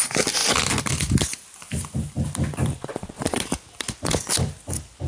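A rapid, irregular clatter of sharp knocks and low thumps with crackling, starting suddenly and stopping about half a second before the end.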